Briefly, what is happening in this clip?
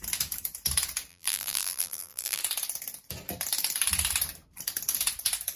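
Clappurr cat wand toy being shaken.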